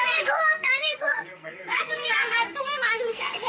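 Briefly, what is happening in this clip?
Young girls' voices talking in short, high-pitched stretches of speech.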